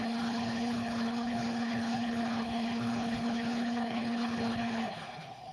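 Electric mixer-grinder (blender) motor running at full speed, puréeing cooked lentils in its lidded jar with a steady whine. About five seconds in it is switched off and winds down, its pitch falling.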